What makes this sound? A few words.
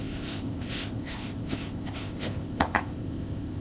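stirring rice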